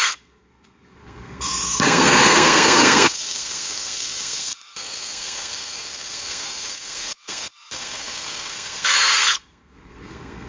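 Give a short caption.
A power tool run in short bursts.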